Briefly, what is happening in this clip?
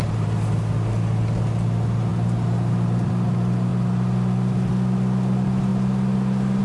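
Ford Capri's engine heard from inside the cabin, running steadily.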